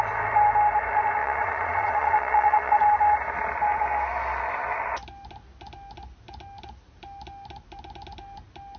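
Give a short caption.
Morse code on an Icom IC-725 transceiver in CW mode. First an incoming signal is heard as a keyed beep over receiver hiss.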